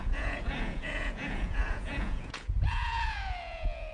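A football team shouting out the count of a stretch in unison, short group shouts about three a second. Near the end a long falling call.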